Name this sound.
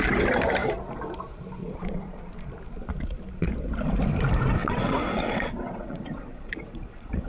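scuba regulator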